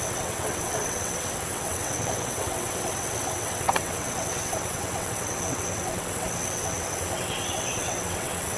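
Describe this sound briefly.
Forest insects calling.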